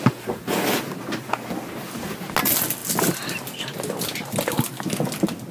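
Rustling and irregular clicks of a phone camera being handled, with one sharp click about two seconds in.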